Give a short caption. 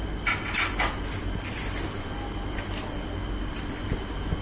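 A metal knife clicking and scraping against aluminium foil.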